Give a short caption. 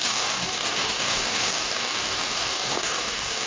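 Woodworking shop machinery running steadily: a constant motor-driven din with a bright hiss and a few faint steady tones, with small dips and surges in level.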